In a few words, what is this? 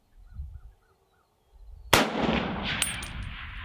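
rifle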